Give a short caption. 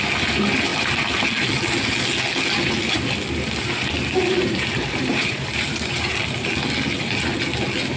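Onion-and-spice masala frying in mustard oil in a non-stick pan, with white mustard paste being stirred in with a silicone spatula: a steady sizzling hiss with faint stirring scrapes.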